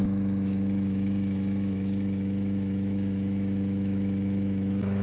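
Walk-behind gas lawn mower engine running steadily at a constant speed.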